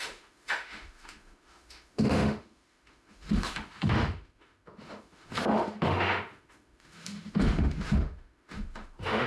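Heavy wooden log rounds being handled and shifted on a wooden workbench: a series of separate dull thunks and knocks with pauses between, the loudest about two seconds in and around four seconds.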